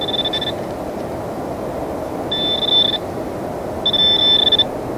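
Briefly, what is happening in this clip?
Handheld metal-detector pinpointer beeping as it is probed through beach sand to locate a buried target.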